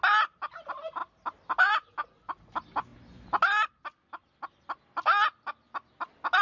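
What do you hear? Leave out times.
Hen clucking: rapid runs of short clucks.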